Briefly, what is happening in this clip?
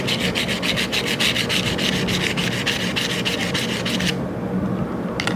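Steel kitchen knife blade rubbed rapidly back and forth on sandpaper wrapped over a ruler, a dense gritty scraping: the dull knife is being sharpened on both sides.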